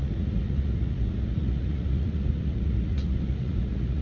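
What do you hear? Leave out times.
Jet airliner cabin noise heard from a window seat on descent: a steady, deep drone of engines and rushing air with a faint steady hum on top.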